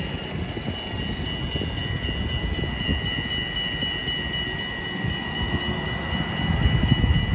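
Street ambience: an uneven low rumble that grows a little louder near the end, under a steady high-pitched whine of several tones.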